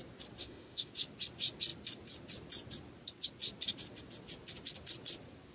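Felt-tip marker scratching across paper in quick short strokes, about five a second, faint.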